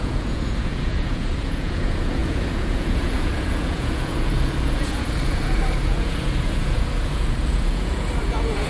平安公園, 大安區, Taipei City - Footsteps and Traffic Sound
End of working hours, Footsteps and Traffic Sound